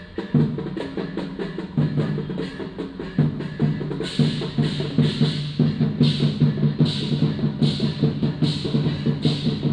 A group of students in front of the temple square